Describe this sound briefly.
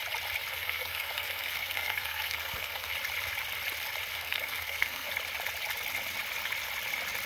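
Small waterfall: thin streams of water trickling and splashing down stone ledges in a steady, even rush that is mostly high and bright, with almost no low rumble.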